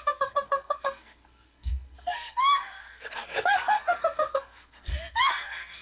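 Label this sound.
laughter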